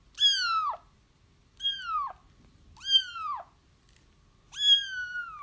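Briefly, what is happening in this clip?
Kittens crying.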